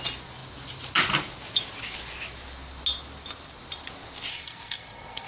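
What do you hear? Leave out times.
Metal parts of a disassembled Stanley No. 4 hand plane clinking and knocking as they are handled and set down on a newspaper-covered workbench: a few separate knocks.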